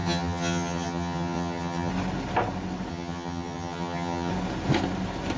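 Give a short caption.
A steady low machine-like hum under light crackling from chicken and vegetables frying in a pan.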